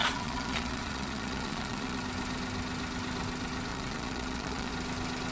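Hyundai Eon's 800 cc three-cylinder petrol engine idling steadily with the bonnet open, a short click just after the start.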